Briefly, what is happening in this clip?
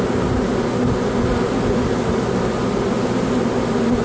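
Large swarm of honey bees buzzing at close range: a steady, even hum.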